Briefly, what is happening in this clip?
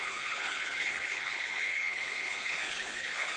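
Electric angle grinder with a wire wheel starting up and running with a steady high whine as it scrubs rust off a steel suspension arm.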